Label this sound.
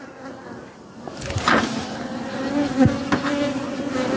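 bees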